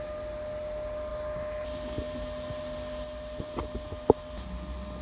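Steady workshop background hum with a few light clicks near the middle, the sharpest about four seconds in.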